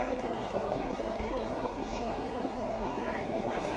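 Steady running noise inside a moving Dubai Metro carriage, with a faint steady whine over the rumble.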